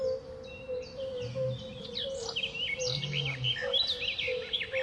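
Forest ambience: many birds chirping and calling in quick, darting notes that grow busier from about two seconds in, over a steady low note repeated about twice a second.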